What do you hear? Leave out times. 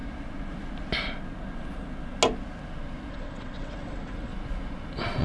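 Pen tapping on an interactive whiteboard screen.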